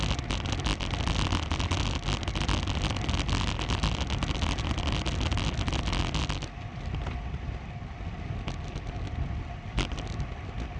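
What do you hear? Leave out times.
Bicycle ride on a road heard through an action camera mounted on the bike: steady rushing road and wind noise with scattered sharp clicks and knocks.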